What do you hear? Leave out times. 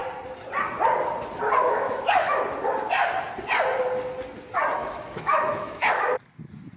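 A dog barking and yelping in a quick run of short, sharp calls, after a quieter stretch with a few light taps.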